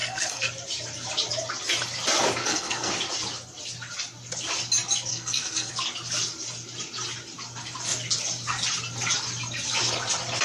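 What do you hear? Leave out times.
Laptop keyboard being typed on: irregular key clicks.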